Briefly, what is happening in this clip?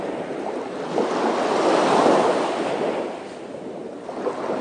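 Small waves breaking and washing up a sandy beach.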